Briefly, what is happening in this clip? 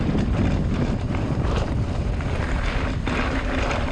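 Wind buffeting the microphone of a camera riding along on a mountain bike: a steady, loud, low rumble with scattered sharp knocks from the bike on a rough trail.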